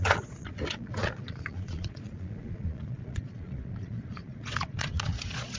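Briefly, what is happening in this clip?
Dogo Argentino puppy scrambling and rolling on a plastic sheet and fallen leaves: irregular crinkling, crackling and crunching.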